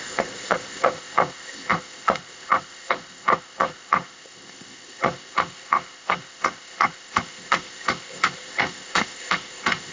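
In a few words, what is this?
chopping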